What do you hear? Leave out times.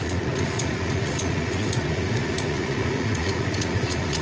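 Vegetable peeler scraping strips off a raw carrot.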